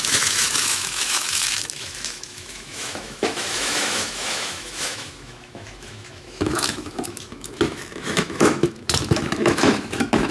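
Crinkling of plastic shrink-wrap being pulled off and crumpled, in two long stretches, then a run of sharp clicks and rustles as the cardboard box is handled and opened.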